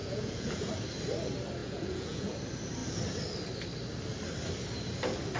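Radio-controlled short-course trucks racing on an indoor carpet track: faint high motor whines that fall in pitch as trucks pass, over a steady hiss of running trucks. A few sharp clicks come about three and a half seconds in and twice more a little later.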